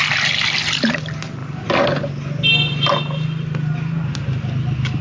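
Water poured from a plastic jug splashing onto raw fish in an aluminium pot to rinse it, stopping about half a second in. Two sharp knocks follow, near one and a half and two and a half seconds in.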